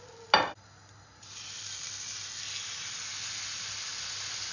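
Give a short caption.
Marinated beef tenderloin searing on a hot grill pan, sizzling. The sizzle dies down.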